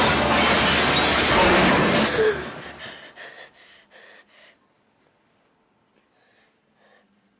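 A train crash, loud and shattering, that cuts off sharply about two seconds in and trails away in a few fading bursts. After that a boy gasps and breathes quickly twice.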